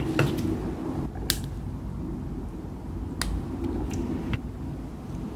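Small wire cutters snipping a thin metal nail chain: a handful of separate, sharp little clicks. The two strongest come about one and three seconds in.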